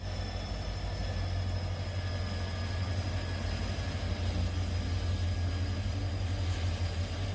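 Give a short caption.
Korail diesel-electric locomotive's engine running as it moves slowly past.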